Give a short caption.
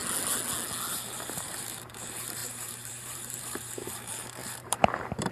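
Handling noise from fighting a largemouth bass from a kayak.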